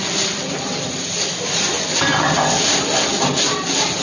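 Hard plastic clicks and clatter as the fittings, locking clips and tubing of a reverse-osmosis water purifier are handled and pushed together, with a louder knock about two seconds in.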